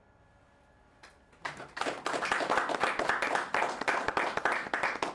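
Audience applauding: after a moment of quiet room tone, a single clap and then many hands clapping together from about one and a half seconds in.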